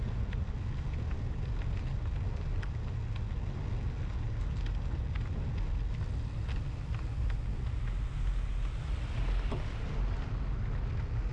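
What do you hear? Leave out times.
Wind buffeting a bike-mounted action camera's microphone as a rumble, over the crackling hiss of Schwalbe Marathon Winter Plus studded tyres rolling on snow and slush.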